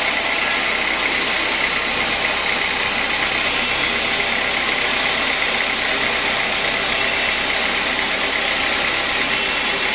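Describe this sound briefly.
Homemade sawmill running steadily while its blade saws through a hard acacia log. A continuous mechanical drone with a high, even cutting hiss, and the low hum shifts a few times as the load changes.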